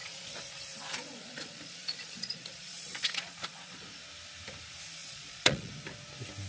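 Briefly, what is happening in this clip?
Scattered clicks and light metallic knocks of tools and parts being handled in a workshop.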